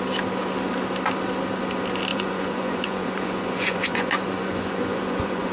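Steady hum of bench room tone, with a few faint clicks and taps from a metal-framed circuit board being turned over in the hands.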